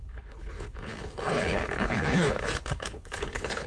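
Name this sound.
zipper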